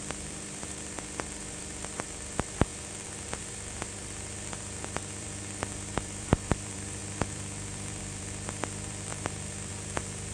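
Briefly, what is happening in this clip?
Steady electrical hum and hiss with scattered, irregular clicks and crackles: the noise floor of an old film transfer, carrying no live sound from the scene.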